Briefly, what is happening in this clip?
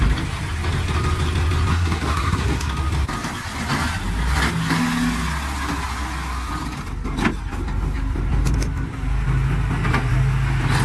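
Heavy diesel machinery engines running and changing load, with a few knocks and clanks and faint repeated beeps at times.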